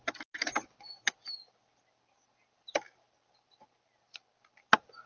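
A blue jay landing on a feeder table and picking at peanuts: a cluster of sharp taps and knocks about half a second in, then scattered single knocks, the loudest about four and a half seconds in.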